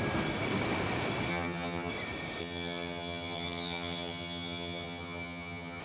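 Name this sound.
ambience track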